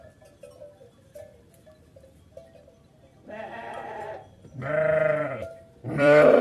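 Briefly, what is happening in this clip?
Kangal sheep bleating in a flock.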